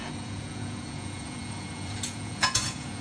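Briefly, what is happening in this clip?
Ceramic dishes knocking and clinking on a countertop as a bowl is moved and set down among serving plates.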